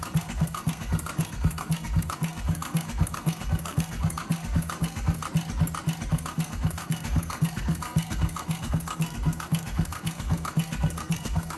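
6 hp International Mogul single-cylinder stationary gas engine running unmuffled on its first run after restoration. It gives an even, rhythmic exhaust chuff and mechanical clatter of about three beats a second.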